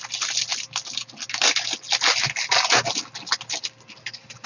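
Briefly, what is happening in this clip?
Trading-card pack wrapper being torn open and crinkled, with the cards handled and shuffled.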